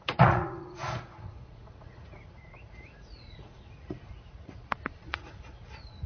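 A large metal cauldron clangs about half a second in, with a ringing tone and a second knock just after. Later come a few light clicks, with birds chirping.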